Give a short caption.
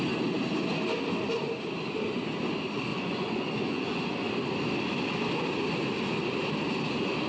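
Freight train passing close by.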